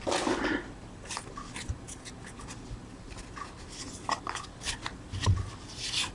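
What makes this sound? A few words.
card pack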